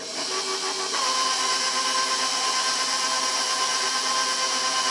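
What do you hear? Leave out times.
KitchenAid Professional HD stand mixer starting up: a click.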